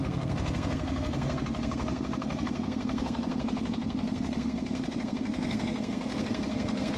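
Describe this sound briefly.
A power tiller's single-cylinder diesel engine runs hard while its rotary tiller churns through dry soil, with an even, thumping firing beat.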